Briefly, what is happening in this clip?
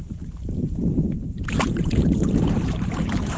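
Hooked catfish thrashing at the surface on a bottle-trap line, splashing and churning the water.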